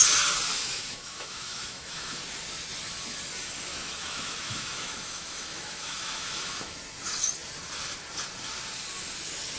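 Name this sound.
dental suction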